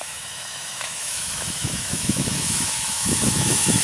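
Brushless electric motor and propeller of a large RC Cub model plane, a hissing whine that grows steadily louder as the plane comes in low toward the listener.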